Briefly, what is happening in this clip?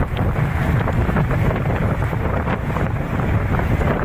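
Wind buffeting the microphone of a phone held out of a moving car, over a steady low rumble of the car on a dirt road.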